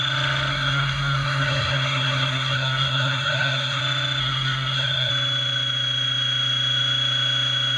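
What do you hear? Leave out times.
Radio-controlled model helicopter running in flight, heard from a camera mounted on its fuselage: a steady high whine over a low hum from the motor and rotors.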